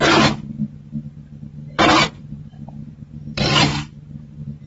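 Flour being tipped and scraped from a bowl into a container of yeast starter: four short brushing strokes, about one every second and a half.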